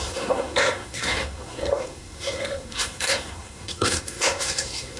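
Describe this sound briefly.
Metal clinks and knocks from a small metal wood stove as tinder and kindling are handled in its firebox and its door is worked, with light rustling in between.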